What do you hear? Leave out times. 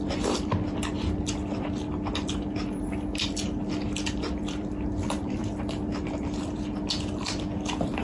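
Close-up eating sounds: people chewing and crunching rice, crisp fried potato strips, battered fried eggplant and cucumber, with many small sharp clicks of bites. A steady low hum runs underneath.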